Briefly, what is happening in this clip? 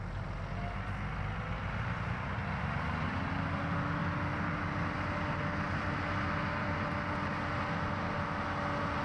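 New Holland front-loader tractor's diesel engine working hard.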